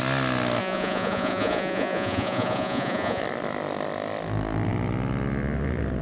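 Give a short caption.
Small modified scooter and mini-bike engines revving and accelerating hard, their pitch climbing and falling several times as they race past.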